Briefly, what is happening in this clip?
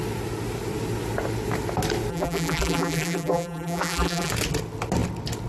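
Water at a rolling boil bubbling steadily in a stainless steel pot.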